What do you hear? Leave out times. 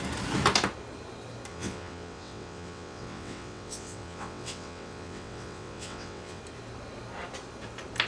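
Metal clatter from handling a Yamaha KX670 cassette deck's sheet-metal chassis and front panel.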